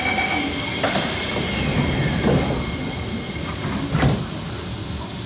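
Kawasaki C151 train's sliding doors closing: a steady high tone sounds, the doors shut with a knock about a second in, then further thuds follow, the loudest about four seconds in.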